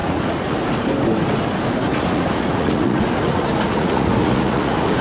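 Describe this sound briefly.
Grimme SE 150-60 NB trailed two-row potato harvester running while lifting: a steady, dense rattle of its sieve webs and conveyors with potatoes tumbling over them.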